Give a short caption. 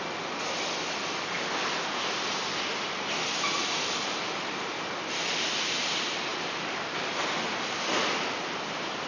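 Steady machinery noise of an SBS bitumen membrane production line running.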